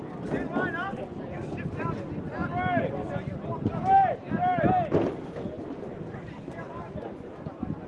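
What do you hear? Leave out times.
Several voices of players and spectators talking and calling out over each other, with no clear words.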